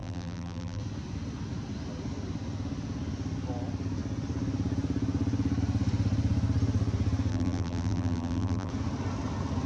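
An engine running steadily, a low hum that grows louder about four seconds in and eases slightly near the end.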